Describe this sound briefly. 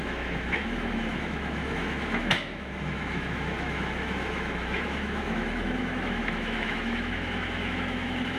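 Hitachi EX60 excavator's diesel engine running under hydraulic load, its pitch rising and dipping as it digs and swings clay. A few sharp knocks cut through.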